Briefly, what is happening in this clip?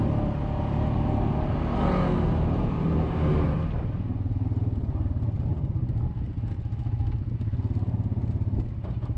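Honda Pioneer 500 side-by-side's single-cylinder engine running as it drives on a gravel trail, with tyre and gravel noise.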